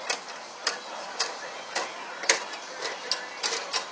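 Socket ratchet clicking, a sharp click about every half second and a few quicker ones near the end, as the bolts of a mower-deck spindle are snugged by hand.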